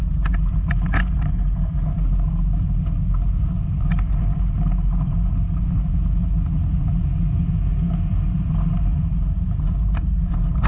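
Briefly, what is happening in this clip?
Volkswagen Golf Mk2 driving over rough off-road ground: a steady low rumble of engine and tyres, with scattered sharp knocks and rattles.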